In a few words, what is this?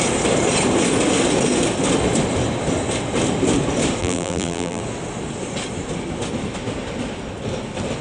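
diesel locomotive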